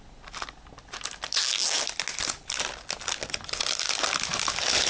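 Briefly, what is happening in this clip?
Cellophane shrink wrap being cut and torn off a CD jewel case.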